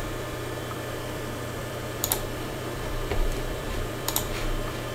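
Three computer mouse clicks about two seconds apart, each a quick press-and-release double click, over faint room tone with a low steady hum.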